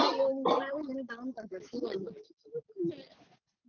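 Indistinct voice sounds and throat clearing coming through a video call, unintelligible and interrupting the talk.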